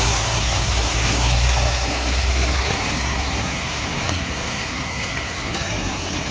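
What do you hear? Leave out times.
Steady rain on a flooded street while vehicles drive through the standing water, spraying it aside.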